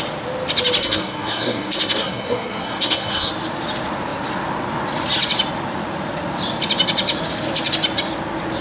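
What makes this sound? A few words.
animal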